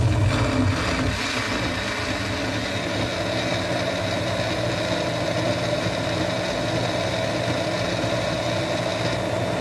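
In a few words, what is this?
blender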